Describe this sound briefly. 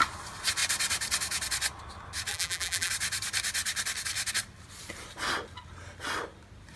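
Fingers rubbing and smoothing putty around the eye holes on a wooden duck decoy's head. The rubbing comes in runs of quick back-and-forth strokes, broken by a few light knocks against the decoy.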